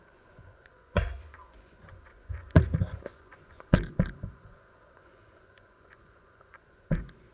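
A few sharp knocks and clatters, about four spread over the stretch, with the low rumble of a handheld phone being moved about.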